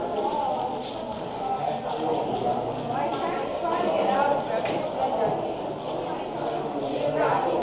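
A 7x7 speed cube being turned fast by hand: a quick, uneven run of plastic clicks and clacks from its layers. There is a murmur of voices behind it.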